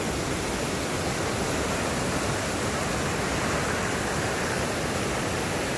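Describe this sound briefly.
Creek water pouring over rock chutes and small waterfalls: a steady, loud rush. The creek is running high and fast after a day of rain.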